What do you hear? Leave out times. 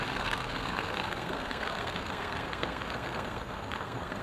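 Heavy monsoon rain falling on a moving car's roof and windshield, heard from inside the cabin, mixed with tyre spray from the flooded road.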